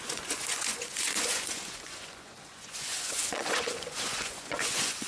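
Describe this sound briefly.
Footsteps and rustling through tall grass: irregular crackles and swishes of stems brushed and trampled.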